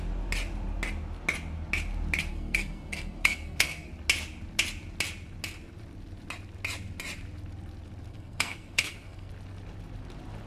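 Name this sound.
spoon in wok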